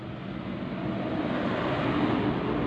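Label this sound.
vehicle engine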